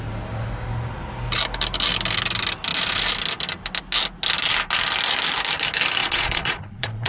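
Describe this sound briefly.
Clear plastic backing film being peeled off a screen protector and handled.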